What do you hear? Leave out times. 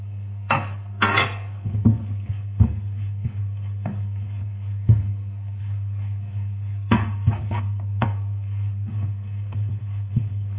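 Wooden spatula scraping, knocking and tapping against a nonstick frying pan as it stirs and presses a thick mung bean and grated coconut filling, in irregular strokes over a steady low hum.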